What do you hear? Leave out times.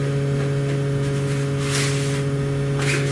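Steady electrical hum with several even tones.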